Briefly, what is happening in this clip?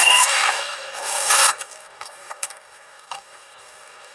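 Cordless drill boring pilot holes for a magnetic cabinet catch in two short bursts, the motor spinning up in pitch at the first.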